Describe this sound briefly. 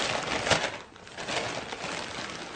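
Plastic potting-soil bag crinkling and rustling in irregular bursts as it is handled and its open end gathered for pouring.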